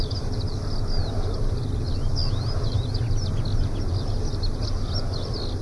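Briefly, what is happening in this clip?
Wind turbine running at about 250 metres on a calm day: a steady low whooshing hum.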